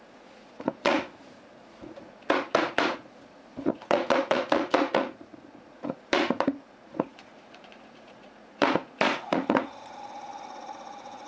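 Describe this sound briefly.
Defective BMW N46 electric auxiliary water pump powered on the bench.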